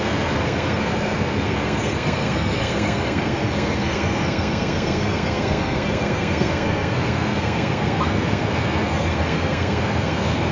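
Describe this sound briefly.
Cummins ISL9 diesel engine of a 2011 NABI 40-foot transit bus running at a steady drone, heard from aboard the bus, with no revving up or down.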